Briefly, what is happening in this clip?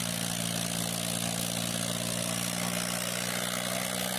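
Farmtrac 60 tractor's diesel engine running hard at steady revs under heavy load, pulling two disc harrows through soil.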